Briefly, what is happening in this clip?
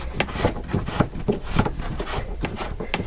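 A spanner and hands working a thru-hull nut loose from inside a boat's hull: an irregular run of clicks, knocks and scrapes.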